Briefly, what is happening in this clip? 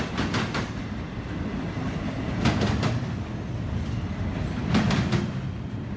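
Double-stack container train rolling past.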